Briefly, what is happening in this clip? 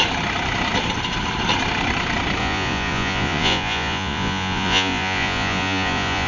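Swaraj diesel tractor engine running under heavy load as it pulls a fully loaded sand trolley slowly through mud, with occasional sharp clicks.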